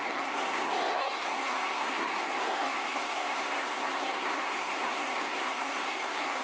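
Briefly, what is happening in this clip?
Toilet-roll log cutting machine running: a steady, loud mechanical noise with no breaks.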